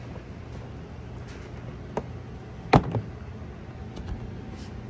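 Steady low room hum with a few light clicks from handling a plastic saddlebag lid and speaker grille, including one sharp click just past the middle.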